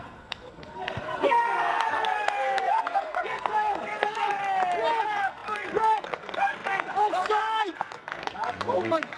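Indistinct shouting from players across a football pitch, many overlapping calls, one of them drawn out and falling in pitch, with no clear words.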